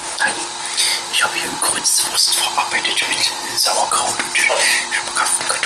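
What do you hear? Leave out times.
A metal fork scratching and clicking against a frying pan in short, irregular strokes, with soft whispering.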